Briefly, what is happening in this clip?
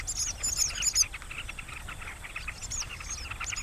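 A large mixed flock of birds, carmine bee-eaters among them, calling continuously over one another as they swoop after swarming termites: many short overlapping calls.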